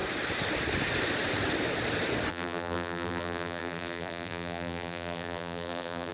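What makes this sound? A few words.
sea waves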